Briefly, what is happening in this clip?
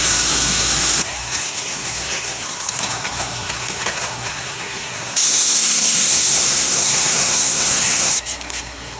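Pressure washer running with a steady motor hum, with several spells of hissing water spray over a car wash; the sound changes abruptly several times as short clips are cut together.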